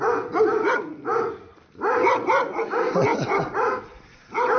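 Young dogs barking and yelping in quick, short repeated calls, with brief lulls about two seconds in and again about four seconds in.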